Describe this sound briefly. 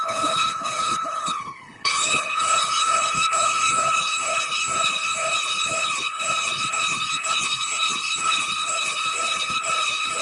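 Handheld electric planer running at full speed with a high, steady whine as it shaves a wooden pole, with a scatter of clicks from the cutting.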